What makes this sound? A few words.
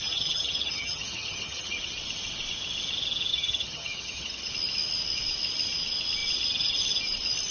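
crickets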